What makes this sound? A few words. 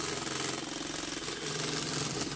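power drill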